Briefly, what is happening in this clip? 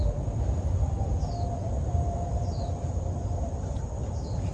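Rural outdoor ambience.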